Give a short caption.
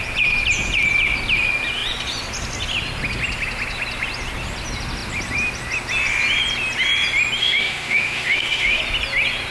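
Ravens calling in repeated series of quick, rattling notes, over a steady low background rumble.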